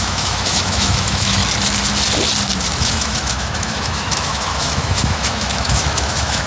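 Dogs' paws stepping over grass and dry fallen leaves, with light rustling and crackling against a steady outdoor background noise.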